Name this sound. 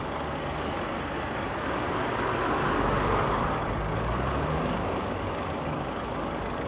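road traffic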